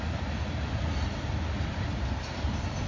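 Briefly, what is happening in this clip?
Manifest freight train's cars rolling past steadily, the steel wheels on the rails making a continuous rumble with a few faint clacks.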